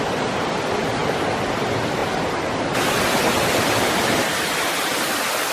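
Steady rushing hiss of water from a rocky stream and cascade, turning abruptly brighter about halfway through.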